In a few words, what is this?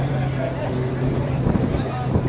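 crowd chatter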